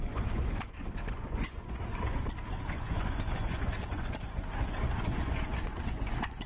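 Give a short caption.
A row of Economy hit-and-miss stationary gas engines running together, their firing strokes making sharp, irregularly spaced exhaust pops over a low rumble as each engine fires and coasts out of step with the others.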